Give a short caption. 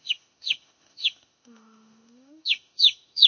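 Day-old Brahma chicks peeping.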